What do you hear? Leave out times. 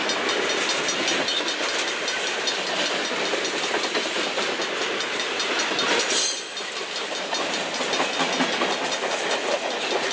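Loaded freight cars of a passing train rolling by close up: a steady rumble and hiss of steel wheels on rail, with regular clicking as the wheels cross rail joints.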